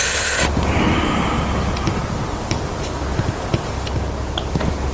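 A short, loud breath out at the start, then faint scattered ticks as a small hand drill bit is twisted into a plastic coupling.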